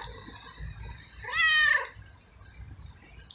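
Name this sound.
cat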